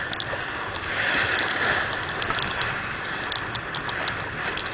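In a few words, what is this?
water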